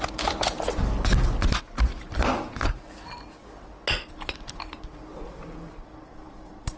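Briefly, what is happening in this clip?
Serrated knife chopping chocolate on a wooden cutting board.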